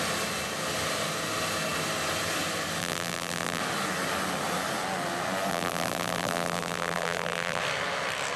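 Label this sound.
motorcycles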